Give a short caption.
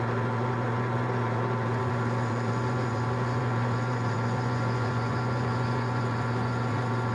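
Grizzly G4003G gear-head lathe running steadily under power, a loud hum with a steady whine.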